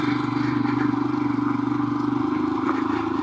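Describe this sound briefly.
Royal Enfield Himalayan's 411 cc single-cylinder engine, fitted with a Tec camshaft, pulling steadily in a low gear on a dirt climb.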